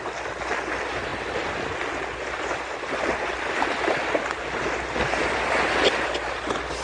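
Sea water rushing and splashing along a vessel's bow as it cuts through the sea, a steady hiss of spray that swells a little about two-thirds of the way in.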